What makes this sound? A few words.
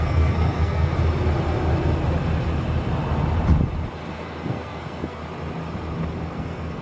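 car engine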